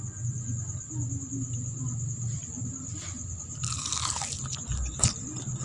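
A fried tape singkong fritter being torn apart by hand, its crisp crust giving a short crackling crunch about four seconds in, then a few small clicks and crunches, over a faint low hum.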